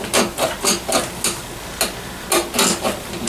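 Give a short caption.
Irregular metallic clicks and knocks as the cast-iron cylinder barrel of a Kohler KT17 twin is worked off its piston by hand.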